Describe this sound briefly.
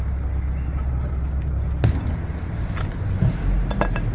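A low steady rumble.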